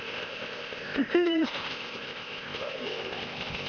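Heavy rain falling steadily on the tent fabric, heard from inside the tent. About a second in comes one short, high-pitched voice sound.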